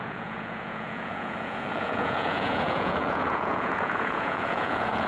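Road traffic on a wet, slushy street: car engines and tyres hissing on the slush, swelling louder from about two seconds in as a car comes close.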